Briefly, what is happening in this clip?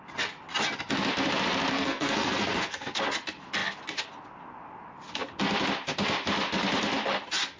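A strip of sheet steel being hammered and bent into shape on a metal workbench: long spells of rapid metallic clatter and scraping, broken by short pauses.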